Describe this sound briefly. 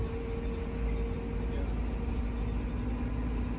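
Mercedes-Benz OH1830LE city bus heard from inside the passenger cabin.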